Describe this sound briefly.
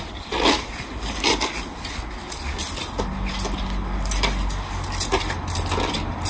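Small plastic toy water pistols squirting watered-down paint at paper on a fence: a run of short spurts and sharp plastic clicks.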